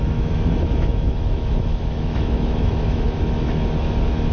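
An outboard motor running steadily at planing speed on a shallow-draft bay boat, with a constant engine tone under the rush of water along the hull.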